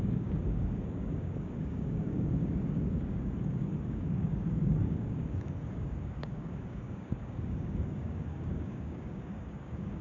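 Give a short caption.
Heavy summer rain falling steadily during a thunderstorm.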